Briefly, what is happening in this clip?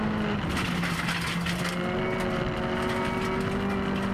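Rally car engine heard from inside the cabin, held at steady high revs.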